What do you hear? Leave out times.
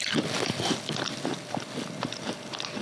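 Close-miked crunching and chewing of dry clay chunks: sharp, irregular bites and crunches in quick succession.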